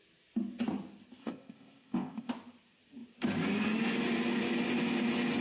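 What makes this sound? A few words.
mixer grinder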